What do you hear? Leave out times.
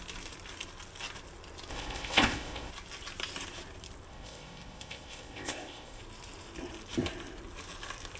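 Wet, crackling handling noises of gloved hands tearing the gills and innards out of a John Dory.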